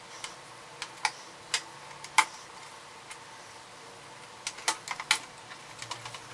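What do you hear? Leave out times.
Irregular small clicks, taps and clatter of hands and a screwdriver handling the plastic and metal parts and circuit board of a laser printer being taken apart.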